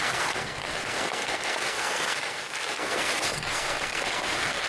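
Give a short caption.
Continuous rustling and crinkling of nylon fabric (down jacket, sleeping bag and tent walls) as someone shifts about, with scattered small knocks.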